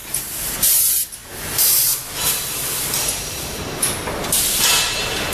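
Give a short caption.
Bottene Push 180 XL pusher-type board crosscut saw at work, feeding boards through on its roller and chain conveyors over a steady rumble and hiss.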